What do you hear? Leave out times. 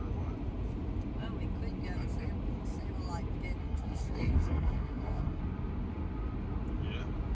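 Steady road noise inside a moving car's cabin: tyres on the pavement and the engine running, heard as a low, even rumble.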